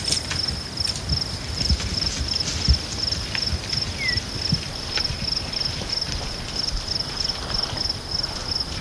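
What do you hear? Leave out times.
An insect chirping in a steady run of rapid, high pulses, over scattered soft hoof steps and clicks from wild horses walking and grazing through sagebrush.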